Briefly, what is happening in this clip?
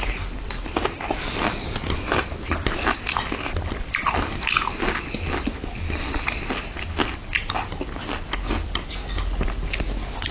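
Close mouth sounds of eating: chewing and crunchy bites.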